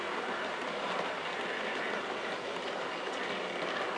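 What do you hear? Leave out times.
OO gauge model goods train, a Bachmann Class 20 diesel model hauling a rake of wagons, running along the track with a steady rattle of small wheels on rail and faint ticks over the rail joints.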